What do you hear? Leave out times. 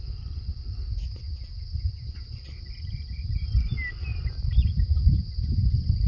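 A steady, high-pitched chorus of insects chirping at dusk.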